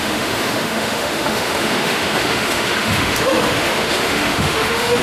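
Steady heavy rain from a thunderstorm, with many individual drops striking a surface close by as separate ticks.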